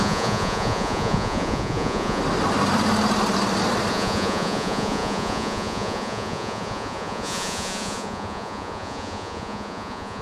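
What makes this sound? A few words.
diesel train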